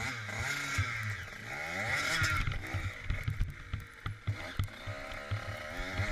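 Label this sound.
dirt bike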